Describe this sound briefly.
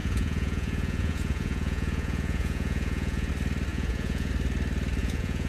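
A small engine running steadily at an even speed, loud and close.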